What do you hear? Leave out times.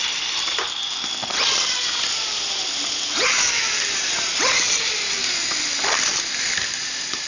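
Spring-wound pull-back motors in small toy trains, launched one after another.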